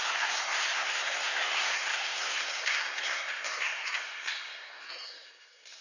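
Referee's whistle ending the rally, then players and spectators clapping and cheering in a sports hall, fading out over about five seconds; a second short whistle near the end.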